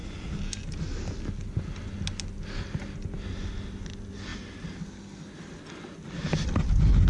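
Wind buffeting an action camera's microphone on a moving bicycle, over the hiss of tyres on asphalt, with a few sharp clicks. The wind rumble grows much louder about six and a half seconds in.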